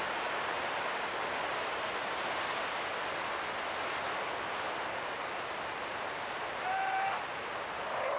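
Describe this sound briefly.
Steady surf washing over rocks.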